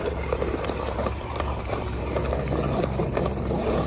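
A steady low engine hum, with many small clicks and rustles over it.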